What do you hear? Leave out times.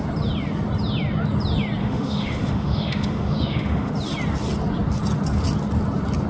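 Northern cardinal singing: repeated runs of quick whistled notes, each sliding down in pitch, several phrases with pauses between.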